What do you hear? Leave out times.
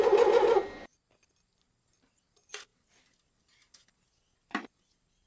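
Milling machine cutter boring into a metal index plate.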